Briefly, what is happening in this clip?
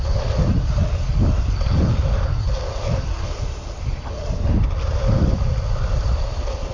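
Wind buffeting a bike-mounted camera microphone and tyres rolling fast over the track surface as a BMX bike is ridden around the track. A steady higher buzz runs under it and cuts out briefly a few times.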